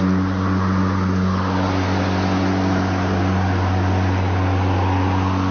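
EGO 56V Select Cut battery lawn mower running under load: a steady, even hum from the motor and spinning blades with a hiss of cut grass over it.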